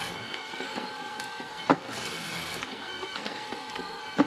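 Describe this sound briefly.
LAB500 automatic labelling machine running with its feeder and conveyor belt.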